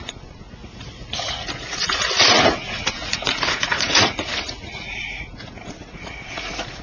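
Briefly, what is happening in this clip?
Wrapping paper being torn open and crinkled by a small child's hands, in a series of short ripping bursts.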